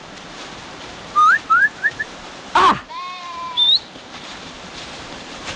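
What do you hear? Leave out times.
Herding whistles and calls of a shepherd driving sheep and goats.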